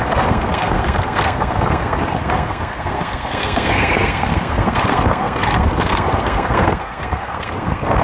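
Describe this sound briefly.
Wind rushing and buffeting over the microphone of a moving electric motorcycle, with road rumble underneath.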